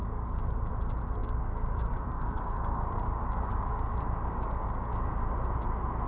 Tallinn, Baltijaam platiform electrical conduit - Tallinn, Baltijaam platiform electrical conduit (recorded w/ kessu karu)
hidden sounds, plastic scraps blowing against an electrical conduit on a platform pole at Tallinns main train station.
Tallinn, Estonia, 20 April 2011